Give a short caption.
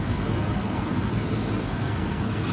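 Mixed laser cutting machine running while it cuts acrylic.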